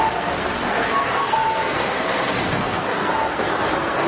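Strong wind carrying volcanic ash, a steady rushing noise with wind buffeting the microphone. A few short, faint beeps sound over it, twice in the first two seconds and once more past the three-second mark.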